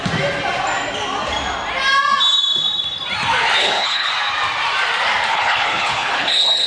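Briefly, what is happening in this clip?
Indoor volleyball play in a reverberant gym: players and spectators calling out over one another while the ball is struck.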